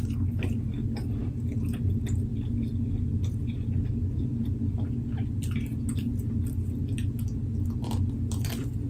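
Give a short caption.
A person chewing pepperoni pizza, with many small wet mouth clicks.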